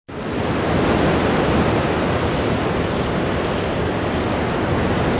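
Ocean surf: a steady rushing wash of waves that starts a moment in and holds level.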